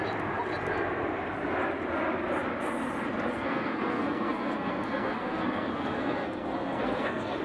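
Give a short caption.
Jet engine noise from a formation of a MiG-29UB, L-39s and Alpha Jets flying past overhead: a steady, loud rushing sound that holds through the whole pass.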